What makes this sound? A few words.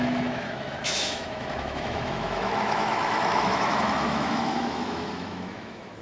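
whoosh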